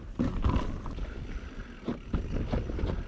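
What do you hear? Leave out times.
Mountain bike ridden down a steep, rooty enduro trail: tyres rolling over dirt and roots, with repeated sharp knocks and rattles as the bike hits roots and bumps.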